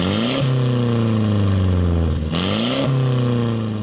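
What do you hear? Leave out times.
Mercedes-Benz E200 with a valvetronic cat-back exhaust and catless downpipe, accelerating hard. The exhaust note climbs and drops sharply several times as the revs rise and fall.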